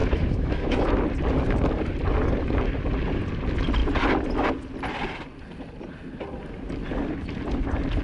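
Wind rushing over the camera microphone and mountain bike tyres rolling over a dirt trail on a fast descent, with clicks and rattles from the bike over bumps. The noise drops for a couple of seconds about halfway through, then builds again.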